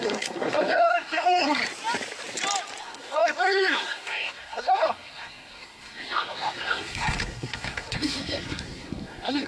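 Children and coaches shouting and calling out in a youth football match: short raised calls every second or so, with a brief low rumble about seven seconds in.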